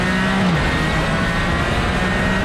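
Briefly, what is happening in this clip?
Can-Am Spyder F3S 1330cc three-cylinder engine running at a steady speed, turning the rear drive belt and wheel. The pitch wanders slightly.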